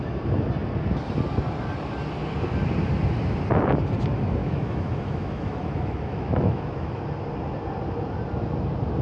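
Wind buffeting the microphone on an open deck: a steady rushing noise with a low rumble, and two louder gusts, the stronger about four seconds in and a smaller one near seven seconds.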